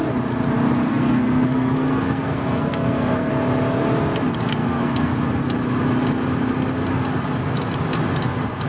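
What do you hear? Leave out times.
Volkswagen Passat B8 2.0 TDI biturbo four-cylinder diesel heard from inside the cabin under hard acceleration from about 80 to 140 km/h, over tyre and road noise.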